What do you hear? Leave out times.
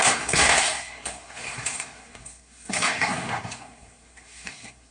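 Metal clattering and rattling from the aluminium Keene A52 sluice box and its expanded-metal riffle being handled over the mats.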